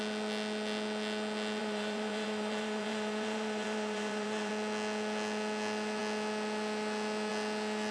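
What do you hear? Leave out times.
Spindle moulder spinning a large cornice profile cutter block free in the opening of a sacrificial fence: a loud, steady whine with several even tones.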